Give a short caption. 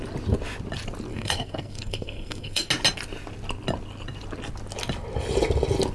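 Close-up eating sounds of two people eating fried chicken and boiled pork leg by hand: chewing, lip smacking and finger sucking. A spoon clinks on plates now and then, giving scattered sharp clicks.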